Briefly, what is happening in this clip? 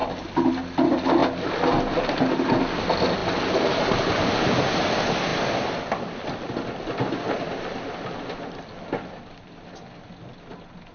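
A heavy diesel construction machine running.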